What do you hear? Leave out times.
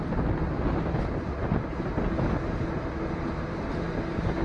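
DR1A diesel multiple unit running at speed, heard through an open carriage window: a steady rumble of wheels on rail and engine.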